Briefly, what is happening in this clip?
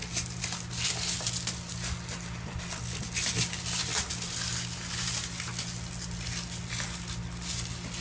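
A cat rolling and scrabbling in an empty bathtub: fur and claws rubbing and scratching on the tub's surface in irregular bursts, with a few sharp clicks. A steady low hum runs underneath.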